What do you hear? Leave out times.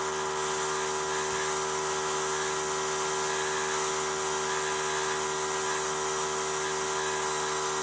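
A machine running steadily, a constant hum of several tones with hiss above it, unchanging throughout.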